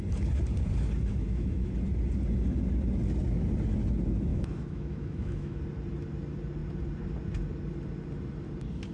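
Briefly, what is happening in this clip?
Cabin noise of a Boeing 737 landing: a steady low rumble of engines and airflow.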